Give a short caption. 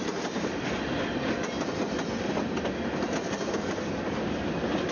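Covered hopper cars of a freight train rolling past close by: a steady rumble of steel wheels on rail, with a rhythmic clacking as the wheel sets pass.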